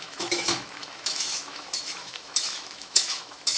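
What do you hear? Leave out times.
A steel lid clinks against an aluminium kadai as it is taken off.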